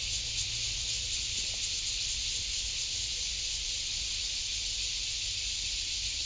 瑞豐村, Luye Township - Cicadas sound
In the woods, Cicadas sound, Traffic Sound
Taitung County, Taiwan, 7 September, ~10:00